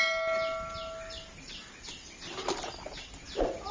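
Metal cooking vessel struck by a utensil, a sharp clang that rings on in several tones and fades over about a second and a half. Faint chirps repeat about three times a second throughout, with a couple of light clinks near the end.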